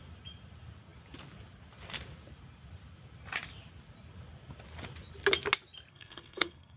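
Scattered handling noises: short knocks and rustles of gear being moved, with a cluster of sharper clicks late on as a plastic water bottle is picked up and handled.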